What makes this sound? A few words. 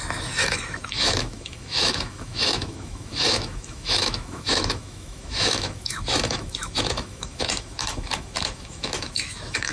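sand chewing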